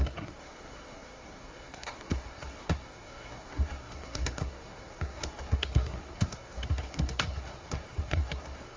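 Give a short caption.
Typing on a computer keyboard: irregular runs of key clicks with short pauses between them, over a faint steady hum.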